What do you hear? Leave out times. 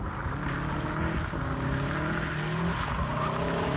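Subaru WRX's flat-four engine revving up and down as the car drifts through a turn toward the listener, getting louder as it comes closer.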